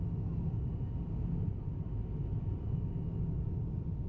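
Steady airliner cabin noise during the landing approach: a constant low rumble of engines and airflow heard from inside the cabin, with a faint steady whine over it.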